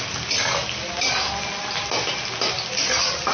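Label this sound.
frying pan stirring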